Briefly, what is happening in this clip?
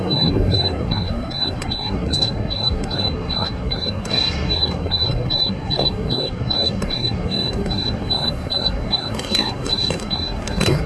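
Steady low mechanical rumble of running machinery.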